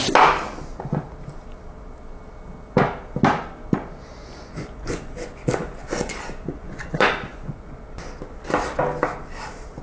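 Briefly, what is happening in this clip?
Kitchen knife cutting a carrot into matchsticks on a bamboo cutting board: irregular, spaced strokes knocking on the wood.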